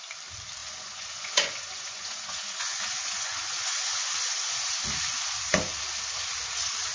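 Chopped garlic, ginger and green chillies sizzling in hot oil in a nonstick kadai as a spatula stirs them: a tempering being fried to cook off its raw taste. A steady frying hiss that swells slightly after a couple of seconds, with two sharp clicks, about one and a half seconds in and again near the end.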